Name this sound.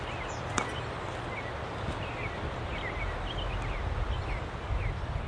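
footsteps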